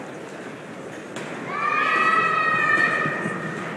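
Murmur of spectators in a hall, then a high-pitched voice calling out in one long, held cry lasting about two seconds, starting a little before the middle.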